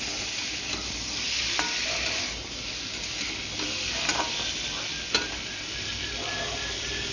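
Boiled taro pieces frying in hot oil with turmeric and chilli powder, sizzling steadily while a metal spatula stirs them. The spatula knocks against the pan a few times, most sharply near the end.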